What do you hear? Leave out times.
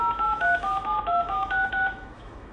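Apartment building entry call box phone line.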